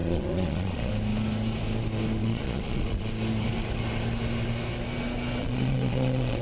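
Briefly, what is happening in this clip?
A Renault Clio 182's 2.0-litre four-cylinder engine heard from inside the cabin as the car is driven, its pitch rising and falling.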